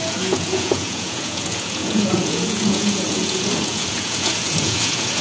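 Raw jackfruit sabzi sizzling softly in a kadhai while a wooden spatula stirs it, with a few light knocks of the spatula against the pan. The remaining water is being fried off so the dish ends up dry.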